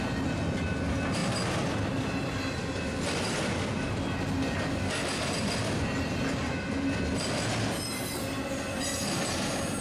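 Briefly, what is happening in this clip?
Double-stack intermodal well cars rolling past at speed: a steady rumble of steel wheels on rail with a recurring clatter as the wheel trucks pass, and thin squealing from the wheels.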